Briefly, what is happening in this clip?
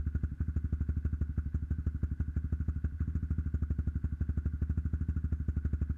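Motorcycle engine idling steadily after a cold start, with an even putter from an aftermarket NOB1 Neo SS exhaust fitted with a dB booster insert.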